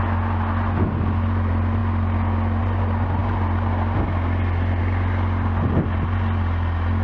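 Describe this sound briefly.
Kawasaki Z750S's inline-four engine idling steadily.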